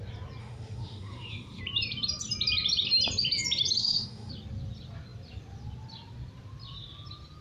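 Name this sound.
finch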